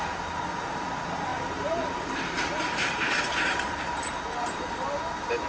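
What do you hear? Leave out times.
An officer talking with a driver, heard faintly through a police car's recording audio over steady hiss and a constant high-pitched tone.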